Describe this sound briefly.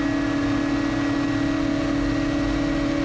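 Racing hovercraft's engine and fan running hard and steady, close up on board.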